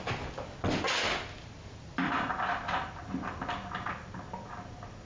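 Handling noise as a metal washer and nut are fitted onto the bolt under a plastic bucket: a sharp knock about a second in, a short rush, then faint small clicks and rattles.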